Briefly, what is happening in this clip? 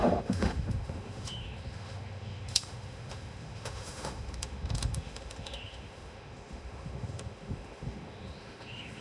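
Outdoor ambience.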